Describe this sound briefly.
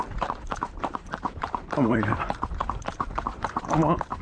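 Hooves of a Paso Fino filly striking asphalt in a rapid, even four-beat gait, a fast steady patter of hoofbeats.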